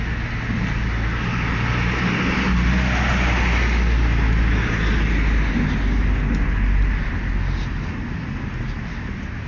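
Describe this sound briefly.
City street traffic heard while walking along the footpath, with wind noise on the microphone.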